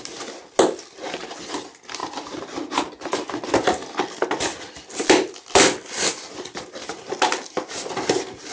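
Cardboard shipping box being torn open by hand: irregular tearing, crinkling and rustling of cardboard and packing tape, with a few sharper knocks about a second in and near six seconds.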